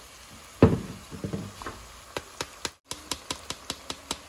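Light repeated knocks, about four a second, from blended red chile sauce being worked through a plastic colander into a pot, with one louder thump about a second in.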